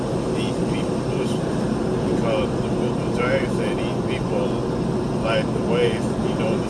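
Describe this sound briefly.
Steady road and engine noise inside a moving car's cabin at highway speed, with a man's voice talking over it.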